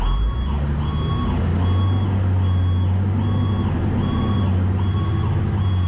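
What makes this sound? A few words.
fire truck siren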